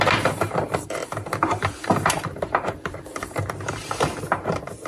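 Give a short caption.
Power lead being wound by hand around the cable-wind hooks of a carpet cleaning machine: irregular rubbing, slapping and light clatter of cable against the machine.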